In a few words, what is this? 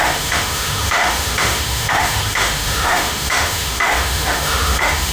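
clicks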